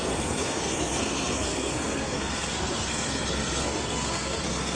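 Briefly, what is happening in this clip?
Abrasive blasting: a steady, loud rushing hiss of compressed air and grit from a blast nozzle, stripping paint from a Mustang's rear quarter panel down to bare metal.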